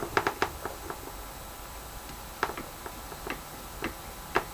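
Ventriloquist dummy's jaw clacking open and shut: short, sharp clicks, a quick cluster at the start and then single clicks about every half second.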